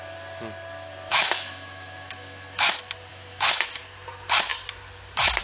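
Electric airsoft M4A1 rifle fired five single shots on semi-automatic, each a short sharp snap, spaced roughly a second apart.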